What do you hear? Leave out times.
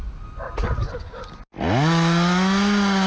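Gas chainsaw revving up to full throttle in bursts, with the engine running lower and steadier between them.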